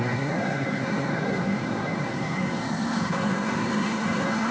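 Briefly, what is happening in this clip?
A small motor's steady hum and buzz.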